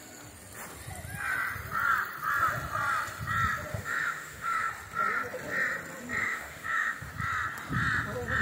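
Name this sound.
bird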